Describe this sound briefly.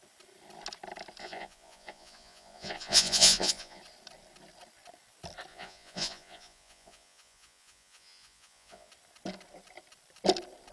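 Bicycle and its handlebar-mounted camera rattling over a rough track.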